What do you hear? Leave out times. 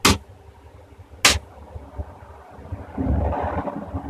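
Plastic clips of a Lenovo S21e laptop's screen bezel snapping into place as it is pressed on along the edges.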